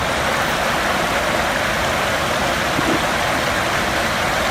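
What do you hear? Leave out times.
Shallow creek running over rocks, a steady rushing hiss of water.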